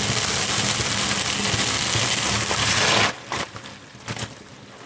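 Hot pan of fried coconut-masala paste sizzling steadily as hot water is poured in, cutting off suddenly about three seconds in.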